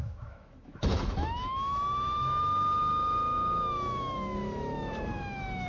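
A few knocks, then a loud crash about a second in, followed by a siren wailing: it rises, holds a high note, falls slowly for about two seconds and rises again near the end.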